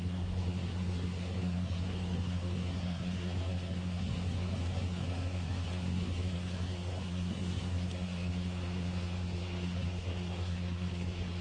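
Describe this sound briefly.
Cessna 150's Continental O-200 four-cylinder engine and propeller droning steadily in flight, heard from inside the cabin.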